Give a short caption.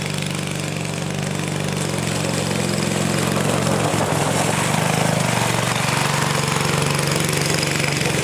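Small go-kart engine running steadily, growing louder and fainter as the kart comes near and moves away.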